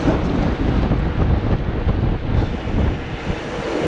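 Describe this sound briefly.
Wind buffeting the microphone of a handlebar-mounted camera on a mountain bike riding on asphalt, over a steady road and tyre rumble.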